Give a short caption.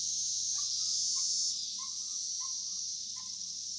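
Chorus of cicadas.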